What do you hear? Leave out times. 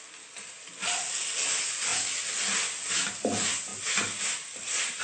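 Chicken mince frying in a wok with a faint sizzle.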